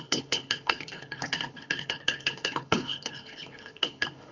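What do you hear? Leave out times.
Metal utensil beating egg, olive oil and yogurt in a porcelain bowl, clinking rapidly and repeatedly against the bowl's side.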